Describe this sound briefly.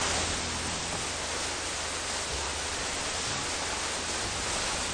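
Steady rushing hiss of wind on the microphone.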